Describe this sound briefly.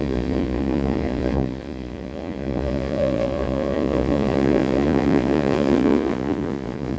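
Freight train of tank cars and covered hoppers rolling past at close range.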